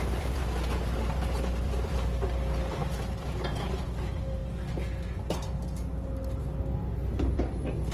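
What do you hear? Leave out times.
Tracked excavator with a scrap grapple running, its diesel engine under a steady whine, as the grapple pulls wire and scrap metal off a trailer.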